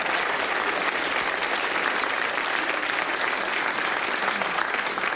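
Studio audience applauding, a steady spread of many hands clapping.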